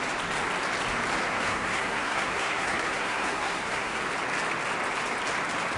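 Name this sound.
applause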